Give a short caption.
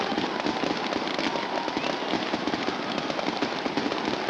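Fireworks going off in a continuous dense crackle from spark fountains.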